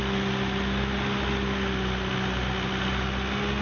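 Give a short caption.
Tractor diesel engines of a Ford 5000 and a BM-Volvo 430 working together with a PTO-driven one-row Pöttinger forage harvester chopping and blowing corn silage. The result is a loud, steady drone with a low hum.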